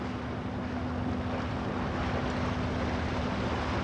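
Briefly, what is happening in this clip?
Churning propeller wash astern of a minesweeper under way: a steady rushing of water that grows slightly louder, over the low drone of the ship's engines, with wind on the microphone.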